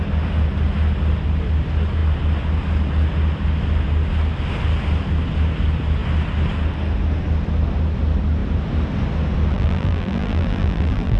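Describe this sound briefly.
Harbour ferry underway, its engine running with a steady low drone, under a steady rush of wind and water.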